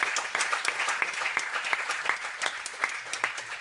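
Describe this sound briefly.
Audience applauding: many people clapping together.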